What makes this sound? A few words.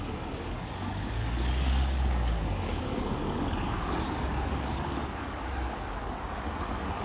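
road traffic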